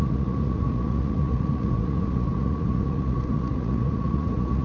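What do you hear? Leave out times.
Steady cabin roar of an Airbus A320 with CFM56-5A3 engines, heard from a seat over the wing during the approach with flaps extended. A steady high whine is held above the low rumble of engines and airflow.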